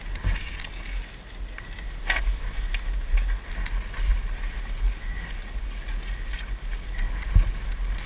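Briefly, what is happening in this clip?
Mountain bike ridden over a rough rocky dirt trail, heard from a helmet-mounted camera: a steady low rumble with scattered clicks and rattles from the bike jolting over stones.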